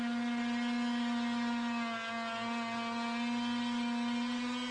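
DeWalt cordless oscillating multi-tool running with an old, worn-toothed blade, cutting through drywall with a steady buzzing tone. Near the end there is a click and the pitch steps up.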